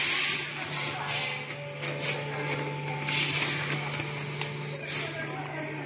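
Thermoforming vacuum packaging machine running: a steady low hum with several short bursts of hiss in the first few seconds and a brief high squeak about five seconds in.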